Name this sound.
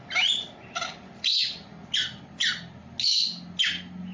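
parrot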